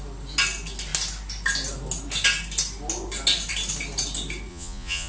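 Hands dipping a floured chicken piece into a bowl of yogurt water and working it into a plate of flour: wet squishing and splashing, then soft rubbing and patting strokes at about two a second.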